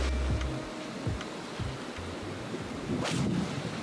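A 7-iron striking a golf ball off a tee: one sharp crack about three seconds in.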